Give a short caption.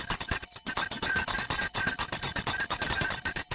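Hand-held puja bell rung rapidly and continuously: fast strikes of the clapper under a steady, high ringing tone.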